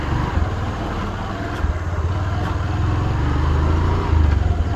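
Motorcycle engine running steadily as the bike rides along, a low rumble under steady road noise.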